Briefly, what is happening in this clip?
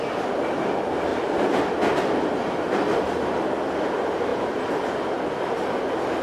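Moscow Metro 81-717/714 train running at speed, heard from inside the car by the doors.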